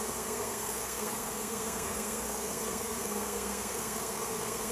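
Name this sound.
honey bees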